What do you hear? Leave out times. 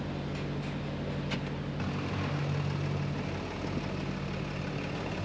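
Vehicle engine running steadily, a low hum with a few knocks and clicks over it.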